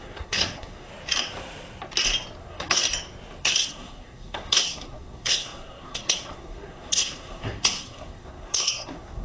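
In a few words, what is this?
screwdriver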